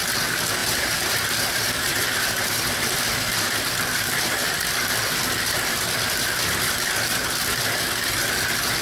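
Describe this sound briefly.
Many marbles rolling at once through a Gravitrax marble run: a steady, dense rattle of small clicks as they run along the rails and drop through the plastic tiles.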